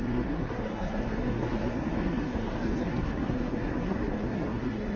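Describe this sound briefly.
Steady road and engine noise inside a moving car: a low rumble with a faint steady hum.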